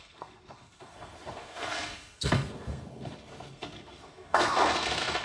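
Ninepin bowling alley: a heavy ball lands with a sudden loud thud about two and a half seconds in. About two seconds later comes a second loud, noisy burst that dies away over about a second.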